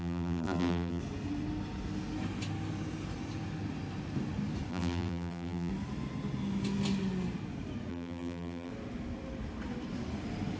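Volvo side-loader garbage truck's diesel engine running as the truck creeps forward, with a sharp bang about a second in and several short hisses of air.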